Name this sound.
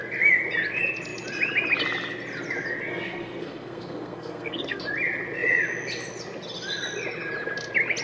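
bird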